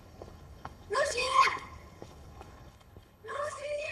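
A young woman shouting a name twice in long, high-pitched calls, one about a second in and another near the end, with faint footsteps in between.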